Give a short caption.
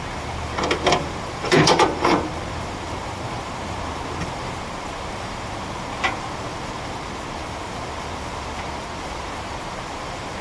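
Knocks and clicks of hands working the valve and hose fitting under a sawmill's blade-lube tank.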